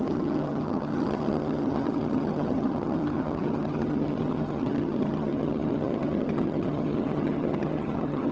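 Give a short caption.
A 7.5-inch gauge miniature train running along its track: a steady, even sound of the train and its wheels on the rails, with a constant low hum.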